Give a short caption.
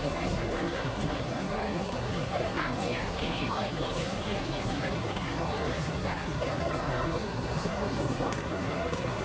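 Steady running noise inside a moving monorail car, with a low rumble.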